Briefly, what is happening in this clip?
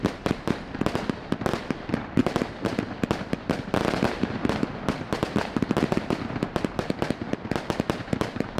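Consumer fireworks going off in quick succession: a dense run of launch thumps, bursts and crackle.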